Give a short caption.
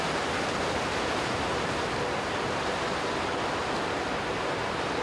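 Car ferry Mega Andrea passing close at harbour speed: a steady low hum from its machinery under a broad hiss of wind and water.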